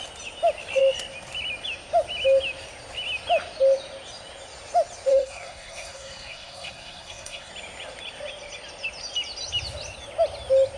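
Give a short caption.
Birds calling.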